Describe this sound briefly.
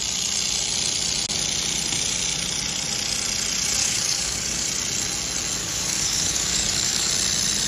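Hand-held laser welding machine welding a steel pipe elbow joint.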